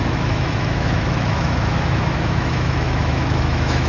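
Forklift engine idling steadily, a low even hum, with a light click near the end.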